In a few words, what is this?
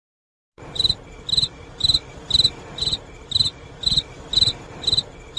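cricket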